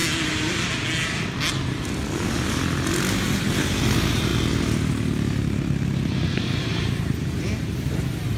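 Several motocross dirt bikes running around a dirt track, engines revving and blending together, with one bike passing close about four seconds in and briefly louder.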